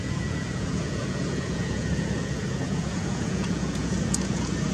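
Steady low rumble with a hiss above it, like distant road traffic, and a faint click about four seconds in.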